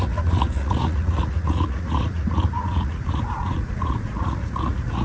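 Dogs play-growling during rough play, a steady run of short growls about two to three a second.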